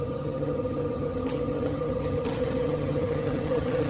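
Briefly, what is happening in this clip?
Steady electrical hum of running repair-bench equipment.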